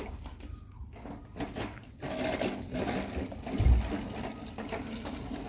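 Brushwood fire crackling, with many small scattered clicks and snaps, and one dull low thump about three and a half seconds in.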